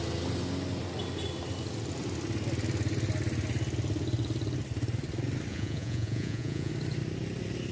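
Pickup engine idling steadily, with motorcycles riding past; the passing is loudest about two and a half to four and a half seconds in.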